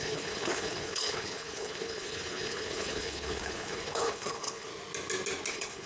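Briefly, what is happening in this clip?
A steel ladle stirs and scrapes thick carrot halwa in a metal pot over a steady frying sizzle. The ladle clinks sharply on the pot several times.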